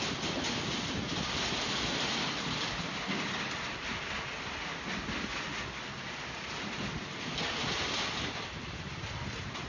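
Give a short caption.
Strong wind buffeting the microphone, a steady rumbling rush that rises and falls in gusts, as it blows through a field of tall flowering grass.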